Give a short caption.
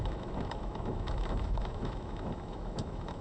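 Car driving on a wet road, heard from inside the cabin: a steady low rumble of engine and road noise with tyre hiss, and scattered light ticks and rattles.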